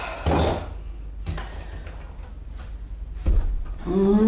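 A parcel and a phone being set down on a shelf: a knock about half a second in, quieter handling noise, and a second knock later on. Near the end a woman makes a short voiced breath with a rising pitch.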